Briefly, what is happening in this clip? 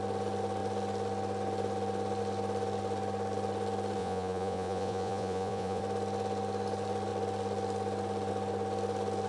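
Film projector running with a steady, unchanging mechanical hum.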